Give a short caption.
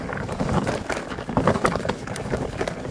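Specialized Enduro mountain bike riding down a natural singletrack over scree, roots and small steps: continuous tyre rolling noise over loose stones, broken by many knocks and rattles from the bike as it hits the bumps.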